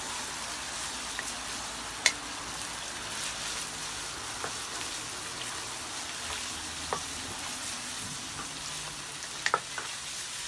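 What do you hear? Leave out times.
Marinated beef slices and garlic sizzling steadily in a hot wok as they are stir-fried.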